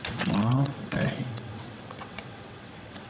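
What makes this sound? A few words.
computer keyboard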